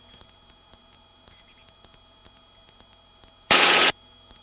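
Helicopter in flight heard faintly through the crew's headset intercom as a low steady drone with faint steady tones. A short burst of noise comes about three and a half seconds in.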